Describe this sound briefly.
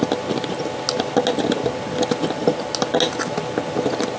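Irregular sharp clicks and taps of small metal parts and a hex key being handled on a 3D-printed plastic saw housing, with a drill chuck and adapter fitted and a pulley set screw tightened.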